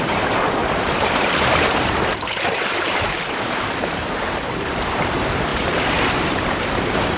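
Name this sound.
water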